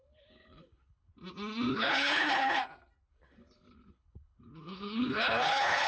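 Boer goat doe bleating while straining in labor: two long, loud, wavering calls, one about a second in and one near the end, after a faint short one.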